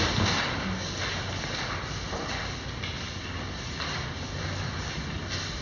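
Papers and folders being handled at meeting tables: scattered light rustles, taps and small knocks over low room noise.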